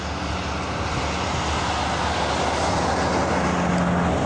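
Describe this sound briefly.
Boeing 777-300 jet engines running as the airliner rolls out on the runway after touchdown.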